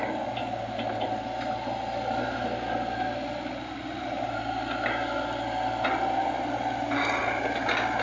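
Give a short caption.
Komatsu mini excavator's diesel engine running steadily while it works the soil, with a few sharp knocks now and then.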